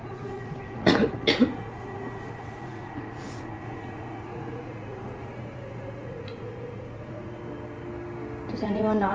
"The Mothership" 951 15th Street, Boulder, CO - Anthem Dab
Listening to the national anthem while smoking hash oil.